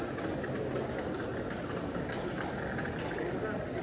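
Busy pedestrian street ambience: passers-by talking, with no words made out, over a steady low hum of city noise.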